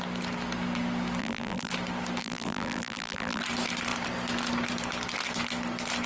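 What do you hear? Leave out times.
Plastic squishy-toy packaging crinkling and crackling now and then as it is handled, over a steady low hum.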